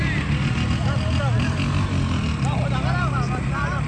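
Distant, indistinct voices over a steady low rumble.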